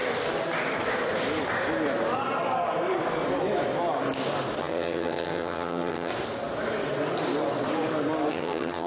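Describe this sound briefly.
Table tennis balls clicking off bats and tables in rallies at several tables at once, over steady chatter of voices in the hall.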